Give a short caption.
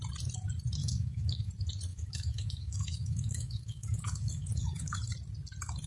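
A crowd of koi fry feeding at the water surface: many small, irregular wet pops, smacks and drips as they snap up pellets, over a steady low rumble.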